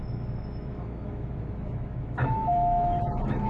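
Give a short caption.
Steady rumble of an MTR M-Train inside the carriage.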